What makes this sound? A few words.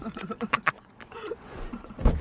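laughter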